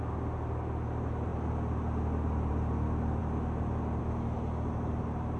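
Small propeller plane's engine and propeller droning steadily in flight, heard from inside the cabin as an even, low hum.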